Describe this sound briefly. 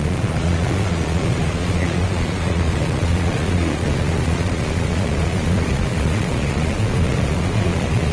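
Waterfall swollen with snowmelt pouring down close by.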